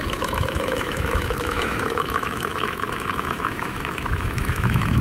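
Tea being poured, a faint steady trickle of liquid.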